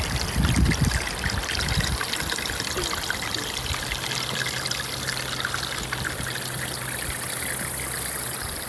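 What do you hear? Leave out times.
Water trickling and running through a beaver dam in a shallow creek, a steady gentle wash.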